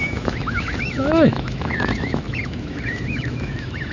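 Canada goose goslings peeping, many short, wavering high calls from a flock close by. About one and a half seconds in comes one louder, lower goose call that arches and falls.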